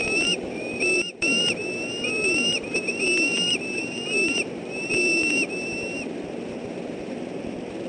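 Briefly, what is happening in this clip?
Bald eagle calling.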